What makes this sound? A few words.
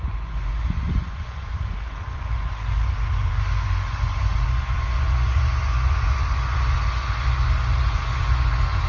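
tractor engine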